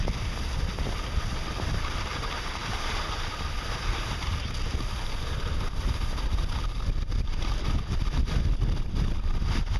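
Wind buffeting the microphone during a downhill run on a ski slope, a heavy low rumble, with the hiss and scrape of sliding over coarse, granular snow growing a little louder in the second half.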